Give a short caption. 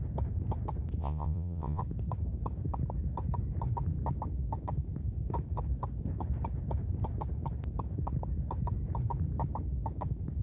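Mink frog calling.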